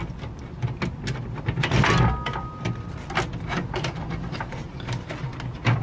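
Screwdriver working on the slot-card bracket screws of an old metal PC case: scattered light clicks and taps, with one louder metallic clank about one and a half seconds in that rings briefly.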